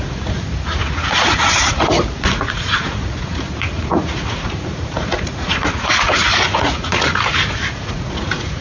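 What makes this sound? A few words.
paper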